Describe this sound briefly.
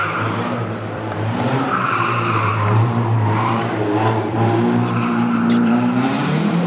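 Race car engine running hard with tyres squealing and skidding through the slalom course's tight bends.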